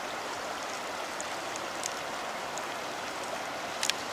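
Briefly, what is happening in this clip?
Steady rushing background noise.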